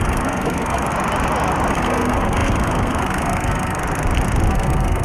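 Steady rumbling, crackling noise of a bicycle rolling along a paved street, picked up by a small action camera mounted on the bike, with a few faint ticks.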